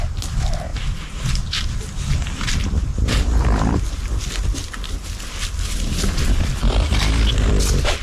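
Mini shar pei wearing a harness-mounted GoPro, heard up close through the camera on her back: her breathing and snuffling over a low rumble of her body moving against the mount, with sharp crackles of dry leaves and twigs under her paws. A short rising vocal sound comes about three and a half seconds in.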